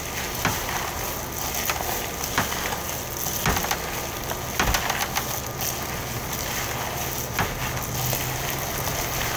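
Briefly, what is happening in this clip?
Hands squishing and kneading a raw ground-meat and breadcrumb mixture in a stainless steel bowl, with a few sharp clicks scattered irregularly through it over a steady background hiss.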